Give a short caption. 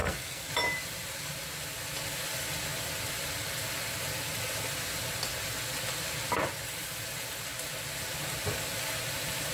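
Chopped leafy greens sizzling as they stir-fry in a stainless-steel wok, with a steady hiss and the metal spatula clinking against the pan now and then.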